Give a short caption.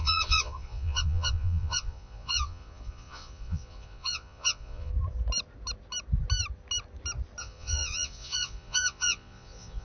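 Rubber squeaky toy squeezed over and over in a Samoyed's jaws as it chews it, giving short high squeaks in irregular quick runs.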